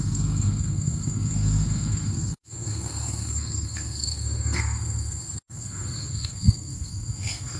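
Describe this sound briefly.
Insects chirring outdoors, a steady high pulsing trill, over a low rumble on the microphone.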